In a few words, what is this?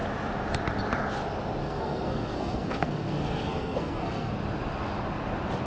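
car hatch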